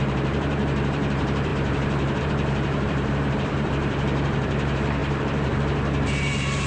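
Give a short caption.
Engine of a Frick sawmill running steadily under power.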